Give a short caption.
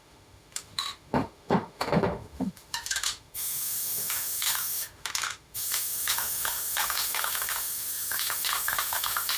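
Aerosol spray paint can hissing in long sprays, with fast crackling clicks through the hiss and a few short breaks. A few knocks and clicks of handling come before the spraying starts.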